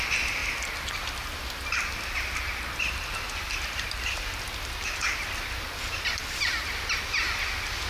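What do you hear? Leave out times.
Outdoor ambience.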